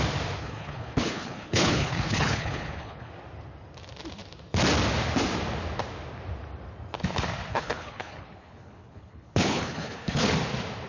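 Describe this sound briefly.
Aerial firework shells bursting at close range in quick succession.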